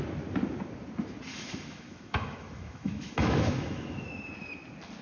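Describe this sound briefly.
Fireworks shells bursting.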